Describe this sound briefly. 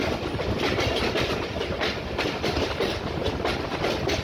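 Wheels of the moving Titumir Express, a Bangladesh Railway intercity passenger train, heard from an open door of one of its coaches: a steady rolling rumble with dense clickety-clack over the rail joints.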